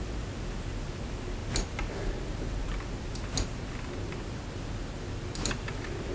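A handful of faint computer mouse clicks, scattered a second or two apart, over low room tone.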